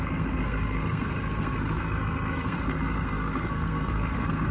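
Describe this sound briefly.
A fishing boat's engine running steadily at an even speed.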